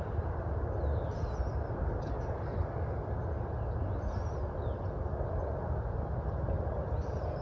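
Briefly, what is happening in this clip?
Steady outdoor ambience, a low rumble and hiss.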